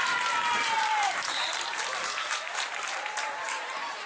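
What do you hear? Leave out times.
Spectators clapping and cheering, several high-pitched voices shouting together over the claps.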